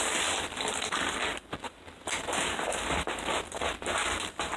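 Clear plastic wrapping crinkling and rustling as a rolled diamond-painting canvas is handled, unwrapped and unrolled by hand. It comes in uneven bursts, with a short pause a little after one and a half seconds in.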